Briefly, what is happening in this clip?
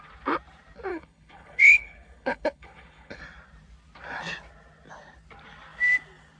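A scattered series of short, rising whistle-like chirps, mixed with sharp clicks and a few brief noisy sounds that slide down in pitch, over a faint low hum.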